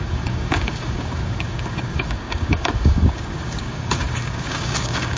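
Scattered light clicks, ticks and scraping from hand work on a house's gable wall, with one sharper click about half a second in and a busier patch of ticks and scratching in the second half, over a low steady rumble.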